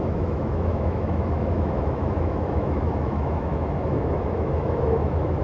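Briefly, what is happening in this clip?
Cabin running noise of an MTR Metro-Cammell M-Train on the move in a tunnel: a steady, loud low rumble of the car running on the rails.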